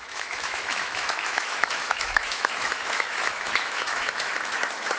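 An audience applauding. The clapping breaks out at once and keeps up steadily.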